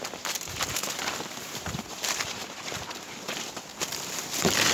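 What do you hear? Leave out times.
Leaves and branches rustling and snapping as someone pushes through dense undergrowth on foot, with uneven crackles and footsteps throughout.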